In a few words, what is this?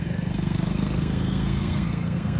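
motorcycle traffic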